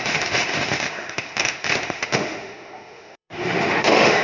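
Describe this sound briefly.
Firecrackers and fireworks going off.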